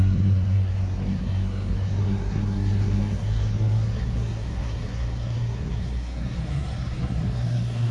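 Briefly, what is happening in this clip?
Street traffic.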